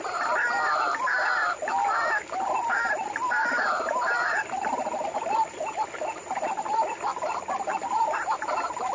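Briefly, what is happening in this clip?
White-breasted waterhen calls: a continuous run of repeated croaking notes.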